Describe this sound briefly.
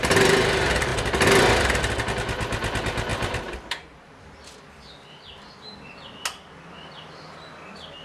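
Bajaj Pulsar 220F's single-cylinder engine running through its open exhaust with the muffler removed.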